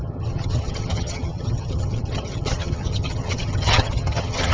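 Clear plastic bag crinkling and rustling as soft fabric bags are handled and pulled against it, with a few louder rustles in the second half.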